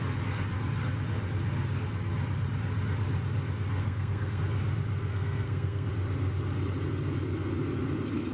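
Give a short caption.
GE AC44i diesel-electric locomotives running with a steady low drone as an iron-ore train passes at low speed.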